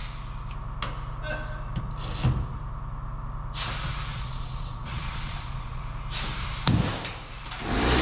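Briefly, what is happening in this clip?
Pneumatic Huck gun setting lockbolts: several short hisses of compressed air with sharp cracks.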